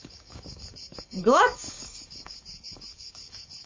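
Insects chirping steadily in a fast, even pulse of about eight chirps a second. About one and a half seconds in, a woman's voice asks "Goats?" with a rising tone.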